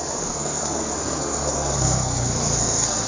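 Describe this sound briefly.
Steady rain falling on a road and surroundings.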